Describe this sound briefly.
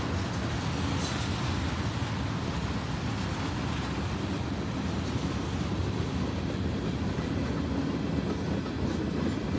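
Freight train of tank cars and covered hoppers rolling past: steel wheels running on the rails in a steady, loud, continuous noise.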